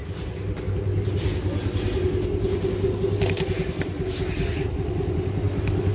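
Motor scooter engine idling steadily, left running to warm up.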